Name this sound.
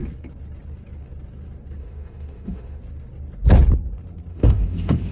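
car door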